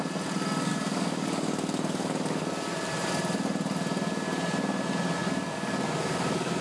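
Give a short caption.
Helicopter turbine engine and rotor running, heard from inside the cabin.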